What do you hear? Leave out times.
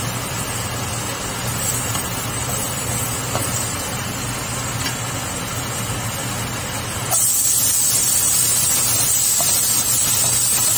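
Garlic and ginger sizzling in hot oil in a nonstick frying pan as they are stirred with a wooden spatula.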